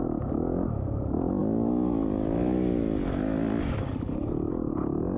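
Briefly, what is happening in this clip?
Off-road race vehicle's engine revving up and down under load.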